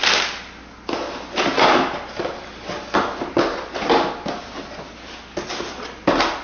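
Plastic bag and cardboard packaging rustling and scraping as they are handled, in a string of short rustles with a sharper knock about two-thirds of the way through.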